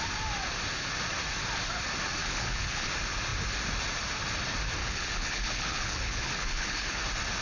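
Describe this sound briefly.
Steady, even rush of a waterfall more than 40 m high pouring onto rock and into its plunge pool.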